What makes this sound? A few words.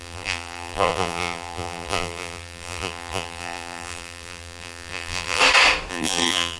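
cookware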